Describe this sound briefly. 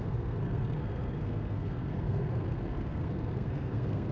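Car driving on a highway, heard from inside the cabin: a steady low rumble of engine and tyres on the road.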